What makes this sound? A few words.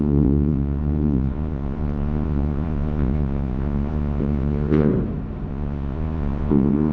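truck engine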